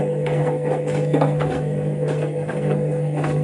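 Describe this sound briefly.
Candy front-loading washing machine filling with water for its pre-wash: water splashing into the drum over a steady low hum, with soft irregular knocks from inside.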